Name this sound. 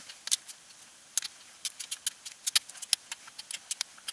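engine parts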